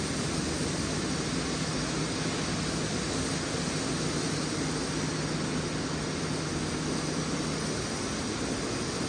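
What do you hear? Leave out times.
Hergen Crescent-former paper machine running in its machine hall: a loud, steady mechanical din.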